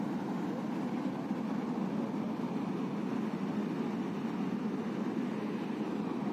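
Steady roar of a mud- and stone-laden flash flood rushing down a mountain stream channel after a cloudburst.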